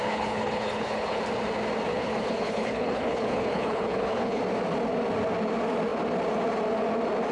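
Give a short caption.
Running noise inside a Tokyo Metro Tozai Line 07 series subway car (car 7, fitted with a Mitsubishi PMSM-type VVVF drive) travelling through the tunnel between stations.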